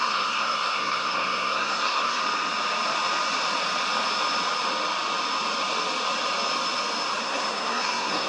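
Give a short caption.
DHC-3T Turbo Otter's Pratt & Whitney PT6A turboprop running steadily at taxi power: an even turbine hiss with a steady high-pitched whine on top.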